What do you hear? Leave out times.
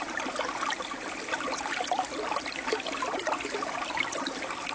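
Small forest stream running over stones in a little waterfall: steady splashing and trickling water.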